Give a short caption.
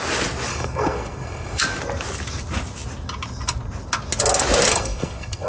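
Handling noises from someone working under a truck: rustling and scattered small knocks.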